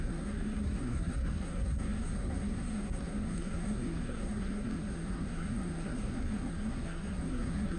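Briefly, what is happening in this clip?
Night insects chirping in a steady, evenly pulsing rhythm over a constant low hum.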